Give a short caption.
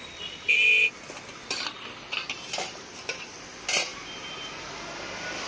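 Stainless-steel utensils and vessels clinking and clanking: scattered knocks and light taps, several ringing briefly like a steel ladle or bowl struck on a pot.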